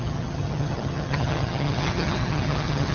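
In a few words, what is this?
wind and waves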